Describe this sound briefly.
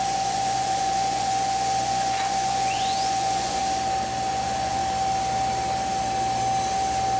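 CNC router running: a steady high whine over a constant rushing hum.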